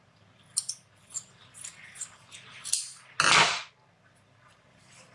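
Scissors snipping a small marking notch at the edge of a cotton fabric flap: a few light clicks and snips, then a brief louder rustle of the fabric being handled about three and a half seconds in.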